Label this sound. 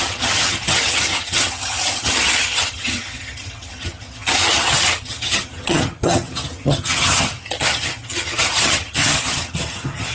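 plastic bag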